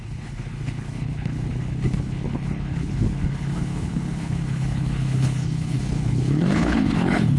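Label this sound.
quad engine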